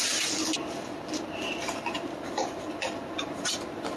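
Greeting-card stock rustling and creasing as it is folded by hand, loudest in the first second, followed by a few faint, scattered ticks as the card is handled.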